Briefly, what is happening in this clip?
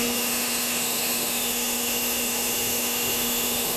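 Corded circular saw with a diamond blade cutting a groove through an asphalt driveway, its motor whining steadily under load.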